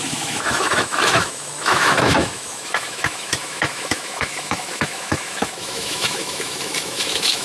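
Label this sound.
bamboo knocking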